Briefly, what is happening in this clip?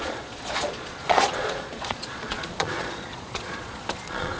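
Irregular footsteps scuffing and crunching on mossy stone steps and leaf-littered ground, with brushing through vegetation.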